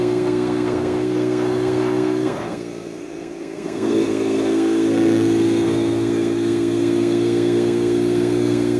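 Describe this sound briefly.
Viper 150cc dirt bike's single-cylinder four-stroke engine running under way, its pitch creeping steadily upward as it pulls.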